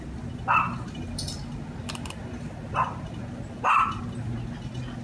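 A dog barking: three short barks, about half a second in, two and a half seconds in and three and a half seconds in, the last one the loudest.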